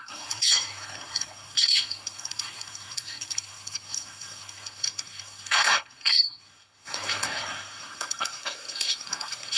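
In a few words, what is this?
metal clinking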